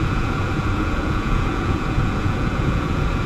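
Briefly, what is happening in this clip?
Steady rush of airflow heard inside the cockpit of a Nimbus 3D sailplane in unpowered gliding flight.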